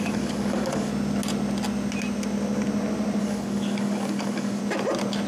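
Small clicks and rustles of a cable being pulled through and handled against a plastic outboard cowling, with a few sharper clicks near the end, over a steady low hum.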